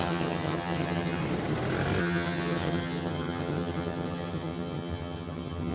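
Busy street traffic: small engines of motorcycles and auto-rickshaws running and passing, in a steady mix of road noise.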